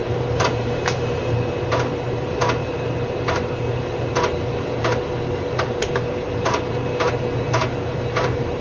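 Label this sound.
floppy drive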